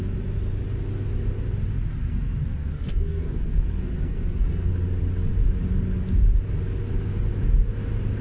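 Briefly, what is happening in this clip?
Steady low rumble of engine and tyre noise heard inside a moving car's cabin.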